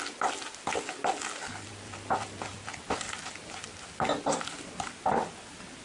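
Plastic spatula working creamy mascarpone and powdered sugar in a bowl. It makes a faint series of about nine short scrapes and taps against the bowl, the strongest near the end.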